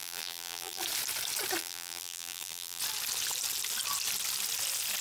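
Breaded chicken pieces deep-frying in oil in a wok, a steady dense sizzling and crackling of bubbling oil.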